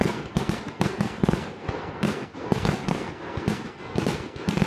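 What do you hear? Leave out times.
Aerial fireworks bursting.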